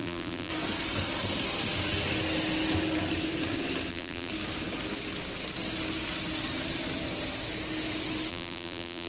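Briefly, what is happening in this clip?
Model railroad train running on the layout.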